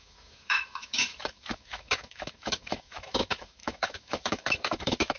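A hand potato masher pounding boiled potatoes in an enamel pot, with quick uneven knocks and squelches several times a second. The knocks start about half a second in and come faster towards the end.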